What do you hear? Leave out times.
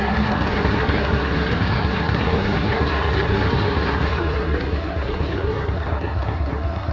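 Scania R 500's 15.6-litre V8 diesel engine idling steadily.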